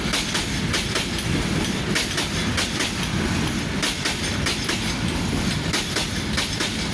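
Intercity passenger coaches of a Bangladesh Railway train rolling past at close range: a steady low rumble, with the wheels clacking over the rail joints in quick pairs and clusters as each bogie crosses.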